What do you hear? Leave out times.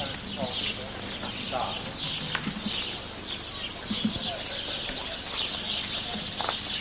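Small birds chirping over and over, with faint voices of people in the background.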